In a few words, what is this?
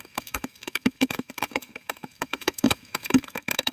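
water drops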